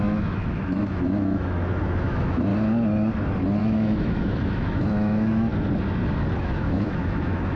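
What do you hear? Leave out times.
Two-stroke enduro dirt bike ridden hard on a trail, its engine repeatedly revving up and dropping back as the rider works the throttle.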